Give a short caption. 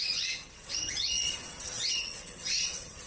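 Arlequim Portuguese canary chirping.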